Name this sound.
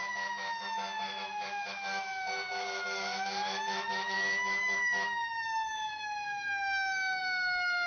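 siren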